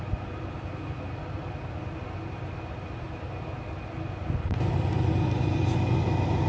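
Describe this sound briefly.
Steady low mechanical hum.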